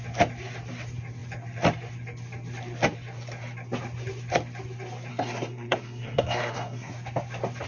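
Kitchen knife slicing long green chili peppers on a cutting board: sharp chops of the blade hitting the board at an uneven pace, about one every second or so, over a steady low hum.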